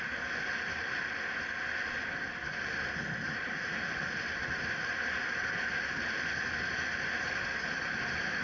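Steady riding noise from a camera on an electric bicycle climbing a steep street: wind and road noise with a constant high hum.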